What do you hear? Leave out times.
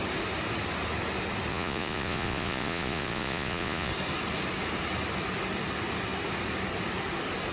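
Small twin-engine turboprop airplane on final approach and touching down, heard as a steady engine drone.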